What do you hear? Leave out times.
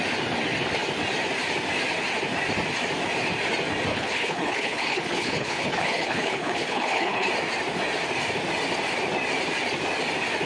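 An electric express train (a WAP-7 locomotive hauling LHB coaches) passing close at speed: a loud, steady rush of steel wheels on rail with a clickety-clack of the coaches over the rail joints.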